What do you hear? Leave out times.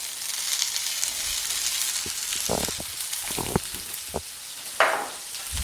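Sliced red onions sizzling in hot oil in a frying pan.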